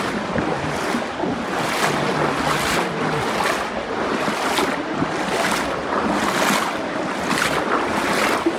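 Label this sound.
wading footsteps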